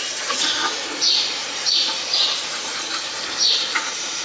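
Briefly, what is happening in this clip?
Aerosol cleaner spray can hissing in several long bursts with short pauses between them, sprayed onto a manual gearbox casing to wash off spilled gear oil.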